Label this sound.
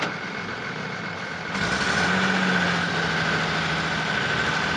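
truck engine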